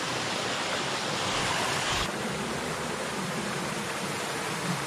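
Creek water rushing over a small cascade, a steady hiss; about two seconds in it changes abruptly to a softer, lower-pitched flow.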